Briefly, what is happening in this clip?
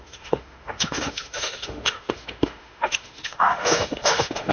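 Close-miked eating: steady, loud chewing and lip-smacking of mouthfuls of rice and stir-fried green peppers, with chopsticks now and then scraping and clicking against the bowl.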